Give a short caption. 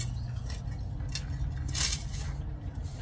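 Shovel digging into and turning loose garden soil.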